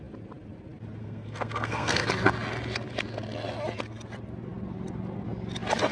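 A car tyre rolling over and crushing plastic, with crackling and cracking crunches about one and a half seconds in and again near the end. Under them runs a low steady engine hum that starts about half a second in.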